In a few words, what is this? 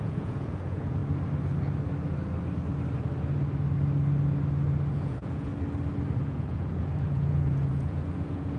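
ferry engine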